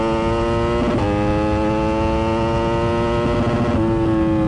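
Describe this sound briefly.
Superbike engine pulling hard through the gears: the pitch climbs and drops sharply at each upshift, several times over.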